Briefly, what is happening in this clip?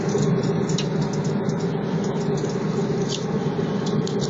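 Steady low drone of a car in motion, heard from inside, with light clicks and scratching close to the microphone from the phone being handled against cardboard boxes and cargo.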